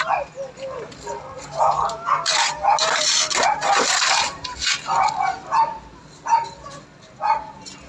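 Metal hand trowel scooping and scraping potting soil in a foil tray, with scrapes and clinks bunched in the middle. A wavering pitched whine sounds through part of that stretch.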